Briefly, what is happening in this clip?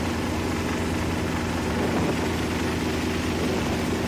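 21 hp Dixie mud motor (air-cooled surface-drive boat engine) running steadily under way.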